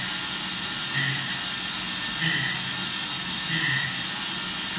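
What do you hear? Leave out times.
Cycling trainer's roller resistance unit whirring steadily under hard pedalling.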